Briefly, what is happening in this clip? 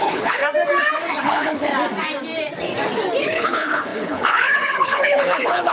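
Several people's voices talking loudly over one another with background chatter.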